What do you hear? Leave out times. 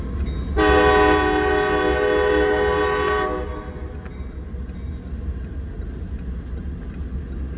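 Diesel locomotive horn sounding a long blast, a short blast and a longer final blast, the closing part of a grade-crossing signal.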